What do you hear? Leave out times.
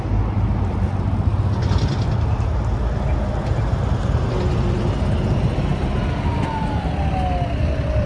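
Road traffic passing through a wide intersection.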